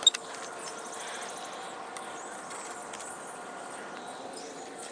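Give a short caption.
Tree-climbing gear being handled against a tree trunk: scattered clicks and knocks of climbing sticks and their straps.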